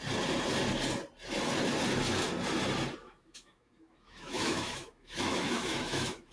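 Handling noise from a sheet of drawing paper being moved about right at the microphone: a run of loud rubbing, scraping sounds with a pause about halfway through.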